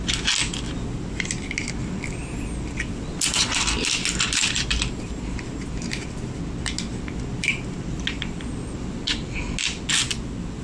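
Small plastic building bricks clicking as they are handled and pressed together: scattered sharp clicks, with a quick flurry of them about three and a half seconds in and a few more toward the end.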